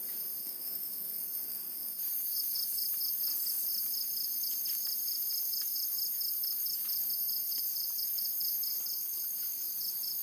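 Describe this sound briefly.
Night chorus of tropical forest insects.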